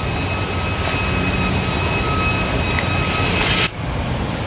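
Steady outdoor background rumble with a faint high hum. It breaks off abruptly about four seconds in and gives way to a similar steady ambience.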